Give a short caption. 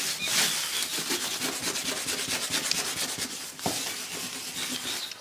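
A cloth scrubbed back and forth over wooden floorboards by a gloved hand, in quick repeated rubbing strokes.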